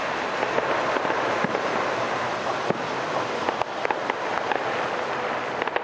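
Fireworks going off in a continuous barrage: a dense, steady rush of bursting shells, with sharp crackling pops growing thicker in the second half.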